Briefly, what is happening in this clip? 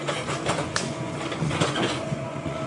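Hitachi hydraulic excavator running steadily at working revs, with repeated knocks and clunks as its bucket and boom push and lift heavy logs.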